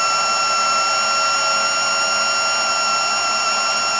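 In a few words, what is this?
drone motors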